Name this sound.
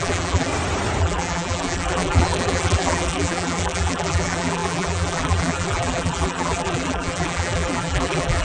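rain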